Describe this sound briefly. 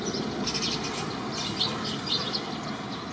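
Small birds chirping in many short, high notes over a steady low background noise.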